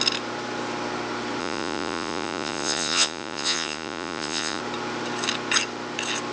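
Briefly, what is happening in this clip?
A handful of short hand-file strokes on a small metal key, taking a fraction of a thousandth off so it fits the shaft's keyway. A band saw runs underneath as a steady machine hum.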